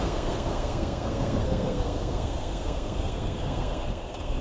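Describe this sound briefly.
Aprilia RS 125's single-cylinder four-stroke engine running at road speed, its note falling as the bike slows.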